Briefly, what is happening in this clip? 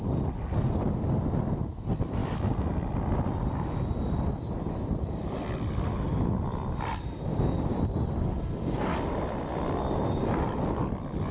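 Electric RC helicopter (Align T-Rex 700 stretched to 800 size, Dominator 490kv brushless motor) flying overhead.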